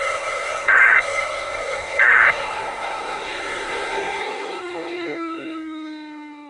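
Three short bursts of EAS end-of-message data tones, about a second apart, over a steady siren tone with many overtones. The siren then slowly winds down in pitch and fades out.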